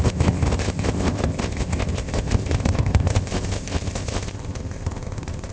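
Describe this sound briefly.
Camaro drag car's engine idling loudly close by, with a lumpy, pulsing beat.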